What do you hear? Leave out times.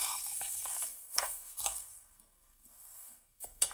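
Metal spoon stirring a panful of freshly toasted sesame seeds, the seeds swishing and scraping across the pan in several strokes.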